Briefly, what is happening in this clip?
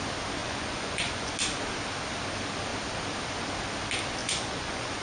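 Sharp clicks in pairs.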